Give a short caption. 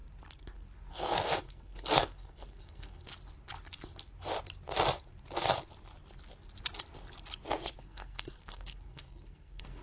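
Close-miked eating of spicy rice noodles: a series of loud, short slurps as noodles are sucked in, with wet chewing and crunches from fried toppings between them.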